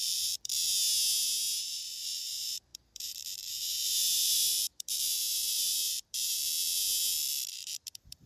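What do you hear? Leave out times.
Male blackish cicada (Cryptotympana atrata) held in the hand, buzzing loudly and high-pitched.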